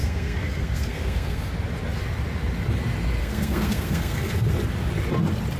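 A big pot of boiled chickpeas is tipped and poured into a copper serving vessel over a steady low background rumble. Two heavy knocks sound near the end, the second the louder.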